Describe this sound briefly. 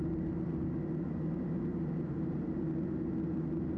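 Cabin noise of a Boeing 737-700 in flight, heard from a window seat beside the engine: the CFM56-7B turbofans and the air rushing past the fuselage make a loud, steady drone with a low hum.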